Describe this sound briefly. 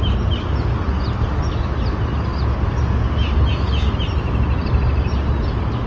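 Small birds chirping, many short repeated chirps, over a steady low rumble.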